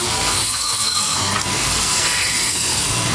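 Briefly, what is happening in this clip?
Metal lathe turning a steel workpiece: a steady cutting noise with a faint steady whine.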